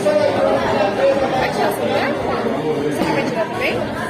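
Many diners talking at once in a crowded restaurant: a steady din of overlapping conversation in a large, echoing room.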